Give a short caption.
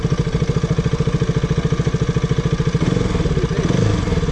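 KTM RC sport bike's single-cylinder engine running under way, its pitch rising and falling with throttle changes, over rushing wind.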